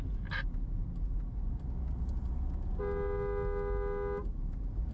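Car horn sounding one steady two-tone blast about a second and a half long, starting about three seconds in, over the steady low rumble of a car driving on a highway, heard from inside the cabin.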